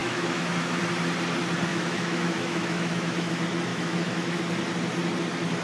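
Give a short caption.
A steady mechanical hum with an even hiss, like a small motor or fan running without change.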